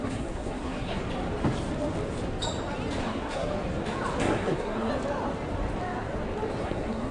Piata Uniri - Underground, Bucharest
Piata Uniri - Underground